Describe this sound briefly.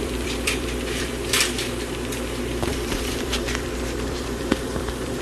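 Pork-rind tortilla cooking in oil in a cast iron skillet: a faint sizzle with scattered crackles and pops over a steady low hum.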